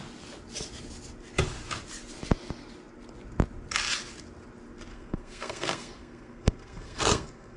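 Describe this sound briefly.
A small hand trowel scraping and spreading mortar on a shower wall, blade against the wall, in irregular strokes.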